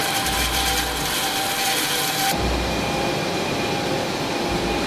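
Steady industrial machinery noise with faint steady tones; the hiss drops away abruptly about two and a half seconds in.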